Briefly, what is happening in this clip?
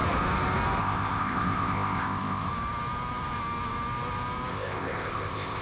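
Honda CBR600RR inline-four engine running at high revs in third gear, heard onboard with wind noise.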